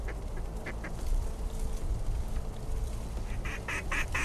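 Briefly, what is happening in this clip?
Mallard quacking in several quick runs of evenly spaced notes.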